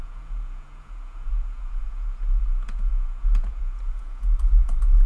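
Computer keyboard typing: a few scattered keystrokes, then a short run of them about four and a half seconds in, over a low rumble that swells near the end.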